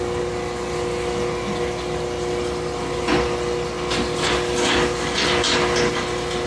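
Aquarium aeration running: a steady electric hum with faint bubbling. From about halfway through comes an irregular run of short splashy gurgles, like bubbles breaking at the water surface.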